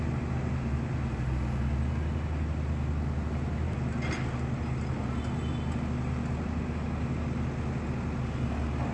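Tata Hitachi hydraulic excavator's diesel engine running steadily at working speed, a low even engine hum. A brief click sounds about four seconds in.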